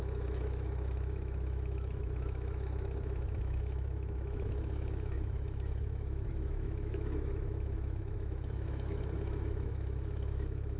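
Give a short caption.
A Farmall H tractor's four-cylinder engine running steadily as the tractor drives along, heard up close from its hood.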